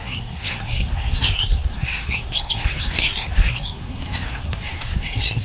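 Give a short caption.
Small birds chirping.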